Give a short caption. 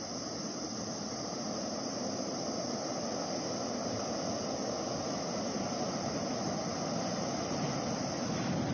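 Steady rushing rumble of an oncoming flash flood in a wadi, under a steady high hiss.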